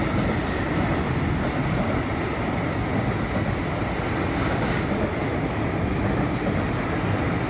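Container freight train wagons rolling past: a steady rumble and rattle of steel wheels on the rails.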